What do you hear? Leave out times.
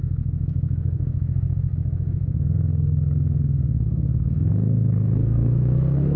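Yamaha MT-07 (FZ-07) 689 cc parallel-twin engine running at low revs while riding.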